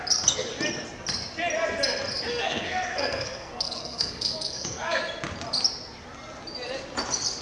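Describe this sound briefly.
A basketball being dribbled and bounced on a hardwood gym floor during live play, mixed with the voices of players and spectators.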